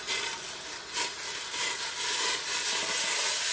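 Ragi-flour batter being poured from a steel mixing bowl into a large steel pot of water: a steady rushing pour with a few light knocks of the utensils.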